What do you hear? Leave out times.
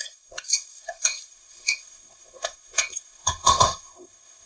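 Small metal wire whisk tapping and clinking against a glass bowl as it stirs a thick, wet mixture: irregular quick clicks.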